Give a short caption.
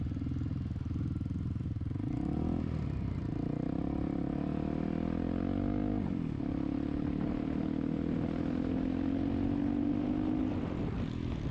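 Motorcycle engine running under way, its note holding steady for long stretches and dipping briefly several times as the throttle is eased and picked up again.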